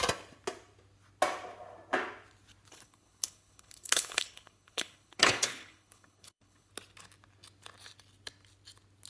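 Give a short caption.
A thin plastic zip-lock bag and plastic packaging crinkling in irregular bursts as hands handle them and pull glossy slime out of the bag.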